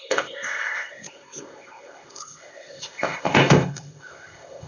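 Handling knocks as a power amplifier's output board and its metal heatsink are laid back down into the chassis: a couple of single knocks near the start, then a quick, louder cluster of knocks about three and a half seconds in.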